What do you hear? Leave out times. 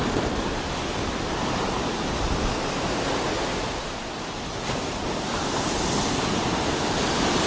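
Small waves breaking and washing up a sandy beach.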